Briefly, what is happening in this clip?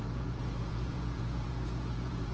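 Steady low mechanical hum of a running motor, unchanging throughout.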